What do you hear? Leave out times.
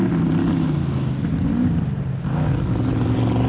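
Formula Offroad buggy's engine revving hard on a steep dirt hill climb, its pitch rising and falling again and again as the throttle is worked.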